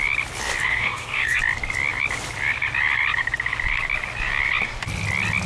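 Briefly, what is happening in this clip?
A chorus of frogs croaking: short pulsed calls and trills overlapping and repeating without a break.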